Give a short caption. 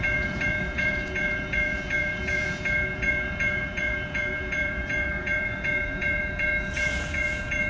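EMD SD60M and SD70MAC diesel locomotives rumbling as they move away, the engine sound slowly fading.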